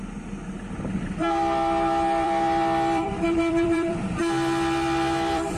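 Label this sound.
train horn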